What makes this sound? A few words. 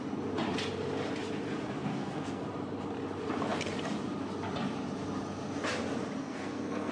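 scrap metal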